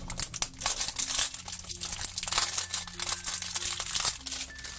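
Clear plastic wrapping crinkling as it is torn and peeled off a small toy package by hand: a dense, irregular run of crackles that thins out near the end.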